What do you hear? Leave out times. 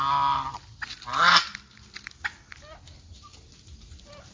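Domestic geese honking.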